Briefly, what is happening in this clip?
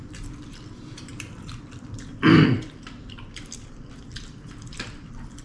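People eating a meal.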